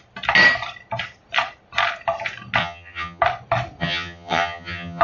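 Wooden spatula stirring nuts in ghee in a non-stick frying pan, a short scrape with each stroke, roughly three a second.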